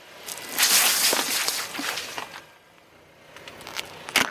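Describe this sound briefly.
A car tyre crushing a run of objects one after another: plastic toys, plastic soda bottles and dry pasta nests cracking, crunching and breaking.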